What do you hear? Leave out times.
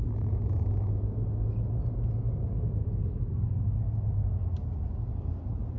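Road and engine rumble inside a moving car's cabin.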